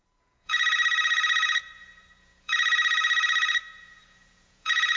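Telephone ringing: two rings of about a second each with about a second between them, and a third ring beginning near the end, each ring a steady trilling tone.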